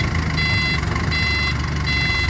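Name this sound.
forklift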